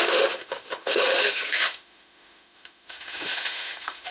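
A small cup scooping crushed ice out of a stainless steel ice bucket twice, each scoop under a second long, then a softer sliding hiss as the ice is poured onto the top of a drink in a metal cup.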